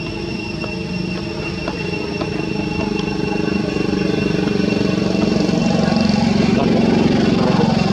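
A motor vehicle engine running steadily, growing louder to a peak about seven seconds in, then easing off slightly as it goes by.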